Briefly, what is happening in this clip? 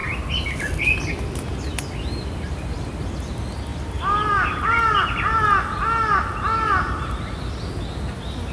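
Small songbirds singing in woodland in separate phrases.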